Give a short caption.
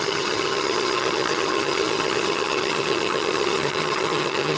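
A steady mechanical drone, like a motor or engine running, continuous and loud.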